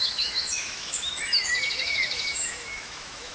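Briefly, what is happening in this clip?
Small rocky waterfall with a steady rush of water.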